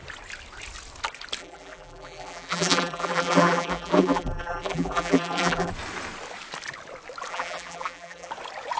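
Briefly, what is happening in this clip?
Canoe paddling.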